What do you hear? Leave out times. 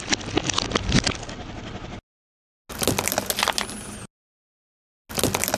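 A car tyre crushing small brittle objects, a patterned bowl and coloured plastic tubes among them, in a series of short clips: about seven bursts of cracking and crunching, each cut off abruptly.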